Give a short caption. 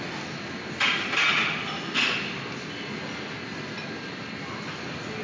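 Busy gym ambience.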